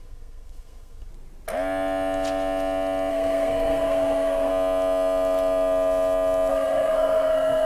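Beurer BM 49 upper-arm blood pressure monitor's built-in air pump inflating the arm cuff: a steady electric pump hum that starts about one and a half seconds in and runs on as the cuff pressure climbs.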